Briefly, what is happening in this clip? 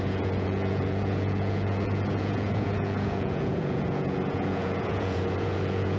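2012 Yamaha Jupiter Z 115cc underbone motorcycle's single-cylinder four-stroke engine running under way, its pitch drifting gently up and down with throttle and road speed.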